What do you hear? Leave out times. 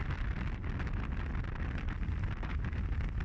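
Strong storm wind buffeting the microphone: a loud, steady low rumble with a rushing hiss over it.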